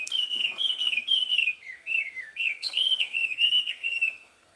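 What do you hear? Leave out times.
Chinese hwamei (wambi) singing loudly: fast runs of repeated whistled notes in three long phrases, with short pauses between them.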